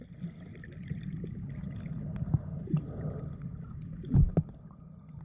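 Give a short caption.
Muffled underwater noise picked up by a submerged camera: a steady low rumble of moving water.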